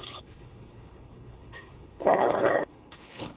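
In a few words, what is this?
water pouring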